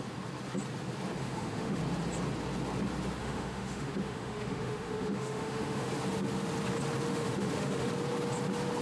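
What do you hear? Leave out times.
Suzuki Jimny heard from inside the cab while driving on wet roads in heavy rain: steady engine and road noise, with the engine note rising as it pulls through the gears.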